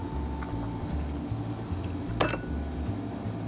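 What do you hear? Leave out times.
A metal spoon clinking against a glass bowl.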